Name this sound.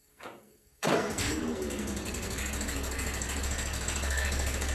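tractor engine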